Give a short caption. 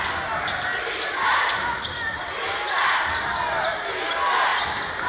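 A basketball being dribbled on a hardwood gym floor, heard as repeated low thumps under the steady talking and shouting of a large crowd of spectators.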